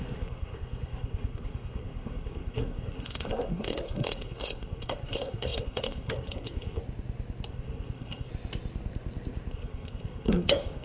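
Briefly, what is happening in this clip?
Hand ratchet clicking in several bursts of rapid clicks as the exhaust manifold-to-head bolts on a Jeep Wrangler's 3.8 L engine are loosened and spun out, with a few single sharp metal clinks in between.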